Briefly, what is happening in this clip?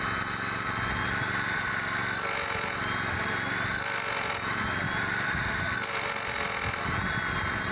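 Corded electric drill running under load, boring into a precast concrete ring. Its steady motor whine sags and recovers several times as the bit bites.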